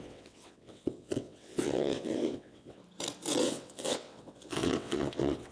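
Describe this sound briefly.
A large cardboard shipping box being handled and opened.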